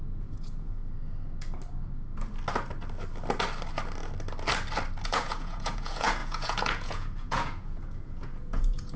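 Trading-card packaging crinkling and rustling as it is handled, in irregular sharp crackles from about two and a half seconds in until near the end, after a couple of faint clicks.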